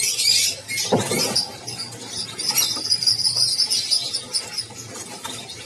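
Many small caged birds chirping and squeaking in high, thin notes, with one held high whistle in the middle and a brief lower falling sound about a second in.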